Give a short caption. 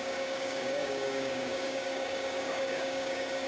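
Mazak QT18N CNC lathe running with its spindle and chuck spinning, giving a steady whine with a constant pitch.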